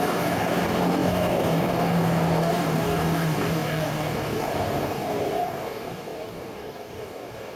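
Cruiser motorcycle engine running at a steady pitch on the move, under wind and road noise. The engine tone drops away about three seconds in, and the sound grows quieter over the last couple of seconds.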